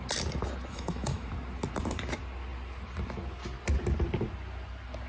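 A run of irregular sharp clicks and knocks from hands handling hard equipment, the loudest about half a second in and about three and a half seconds in, over a low steady hum.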